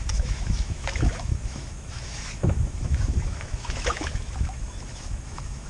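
A hooked bass splashing at the surface beside a small boat as it is played in and landed by hand, with several sharp splashes about a second and a half apart. A steady low wind rumble on the microphone runs underneath.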